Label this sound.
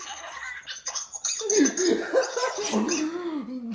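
laughter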